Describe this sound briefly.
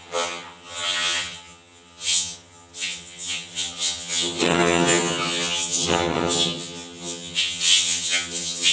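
Wet squelching and swishing of hands working shampoo lather through long wet hair, in irregular bursts, with water dripping and splashing.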